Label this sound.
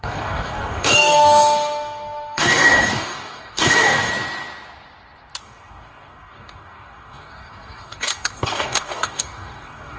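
gunshots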